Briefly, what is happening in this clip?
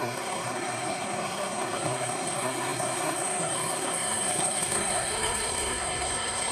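Milling machine spindle running steadily while an end mill cuts a cast metal base.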